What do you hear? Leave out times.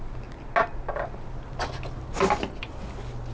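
Plastic clicks and knocks as the clear lid is fitted onto a small electric blade coffee grinder.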